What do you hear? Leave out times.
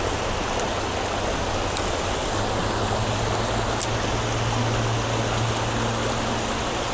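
Shallow rocky creek rushing steadily over a riffle.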